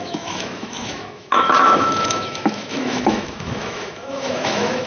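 Thin plastic sheet crinkling and rustling as hands press a ball of papad dough flat on a wooden board. About one and a half seconds in comes a sudden clink with a short ringing tone, followed by a couple of light knocks.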